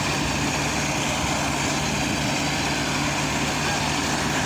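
Preet track combine harvester running steadily while it unloads grain through its unloading auger, a loud unbroken engine-and-machinery drone.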